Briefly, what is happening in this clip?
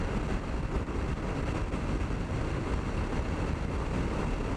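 Yamaha NMAX 155 scooter held flat out at about 116 km/h, a steady rush of wind on the microphone over engine and road noise. The stock CVT has topped out and the speed no longer climbs.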